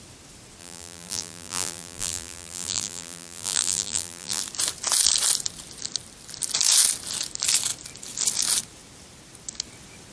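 Scratchy rustling and scraping as a coyote's fur brushes and rubs against the trail camera up close. It comes in a string of short bursts, the loudest about halfway through.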